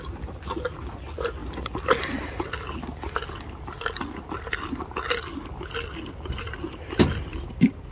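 A donkey chewing close up: a run of irregular wet crunches and smacks from its mouth, with two louder knocks near the end.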